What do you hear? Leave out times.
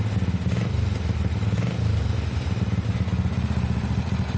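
Triumph 750 parallel-twin motorcycle engine running steadily, with a fast pulsing beat.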